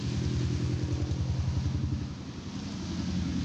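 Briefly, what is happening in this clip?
Road traffic passing on a wet road.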